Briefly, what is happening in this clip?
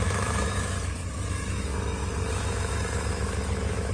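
Gas-powered hedge trimmer running as it shears a shrub.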